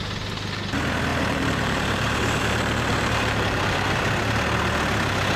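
Pickup truck engine running steadily under load as the truck crawls up a steep, rutted dirt slope, getting louder about half a second in.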